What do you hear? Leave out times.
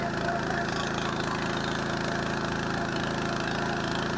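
Single-cylinder 9 HP petrol engine of a walk-behind power weeder running steadily under load as its rotary tines churn dry soil.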